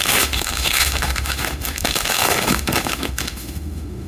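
Foil wrapper of a 2007-08 ITG Between the Pipes hockey card pack crinkling and rustling as it is opened and handled. The rustling is loudest about two and a half seconds in and dies down near the end.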